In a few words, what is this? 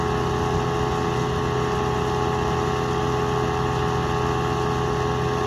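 wood chipper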